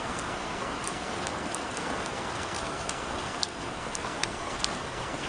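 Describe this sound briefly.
Steady rain falling: an even hiss with many single drops ticking through it.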